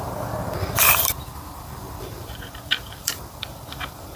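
Handling noise from a hand-held muzzleloader pistol: a short rustle about a second in, then scattered sharp small clicks, over a faint low wind rumble on the microphone.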